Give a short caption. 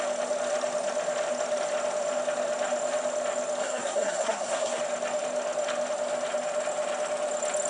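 Milling machine spindle running a small end mill that cuts a keyway slot in a shaft: a steady machine hum with one strong, unchanging tone.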